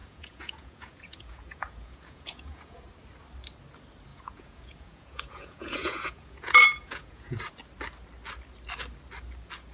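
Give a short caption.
Close-up chewing and crunching of a raw vegetable salad of cucumber, tomato, onion and white cheese. There are many small crunches throughout.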